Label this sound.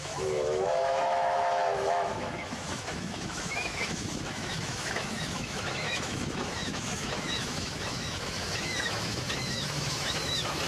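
steam train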